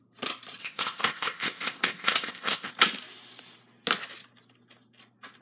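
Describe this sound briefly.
Plastic packaging being cut and pulled open with scissors.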